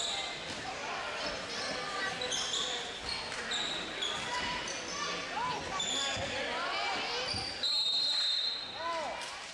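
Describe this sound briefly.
Basketball game on a gym's hardwood court: the ball bouncing, sneakers squeaking, and players and spectators calling out, all echoing in the hall.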